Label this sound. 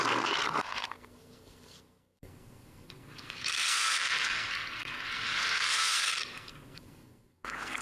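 beads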